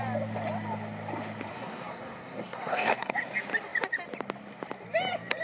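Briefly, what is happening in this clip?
A jet ski's engine running as it comes in toward shore.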